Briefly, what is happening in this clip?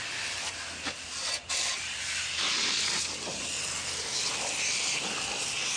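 Jet of water from a hose spraying through the aluminium fins of an air-conditioner condenser coil, a steady hiss, rinsing off foaming coil cleaner.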